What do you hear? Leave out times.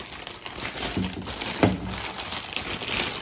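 Clear plastic packaging bag crinkling and rustling as it is handled and pulled open, with irregular crackles throughout.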